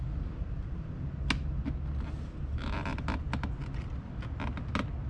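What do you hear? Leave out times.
Plastic clicks, taps and creaks as a phone mount's clips are worked into the Nissan 370Z's dashboard trim, over a steady low rumble.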